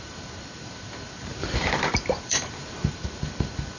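Watercolour paintbrushes being handled and swapped among the palette and painting things: a brief rustling swish about one and a half seconds in, then a sharp clink of a brush against hard tableware, followed by a few light taps.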